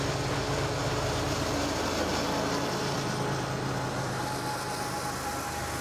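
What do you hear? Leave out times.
Freight cars rolling past close by: a steady rumble and clatter of steel wheels on rail.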